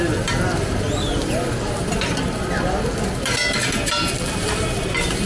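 Eggs and meat sizzling on a large flat iron griddle, with a metal spatula scraping and clacking against the iron every second or two. A quick run of louder clacks comes about halfway through.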